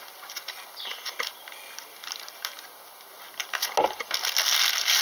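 Clear plastic bag crinkling as it is handled, with faint scattered rustles at first, a sharp knock about four seconds in, then denser crinkling.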